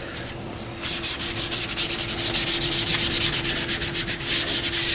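A cloth being rubbed in quick back-and-forth strokes over a Technics SL-23 turntable's plinth, wiping off a coat of grime. The strokes start about a second in.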